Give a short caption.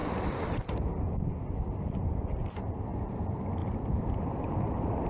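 Steady low rumble of nearby road traffic, with a few light knocks scattered through it.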